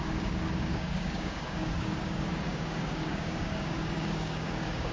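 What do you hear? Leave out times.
Urban outdoor ambience of road traffic, with a steady low rumble that dominates throughout.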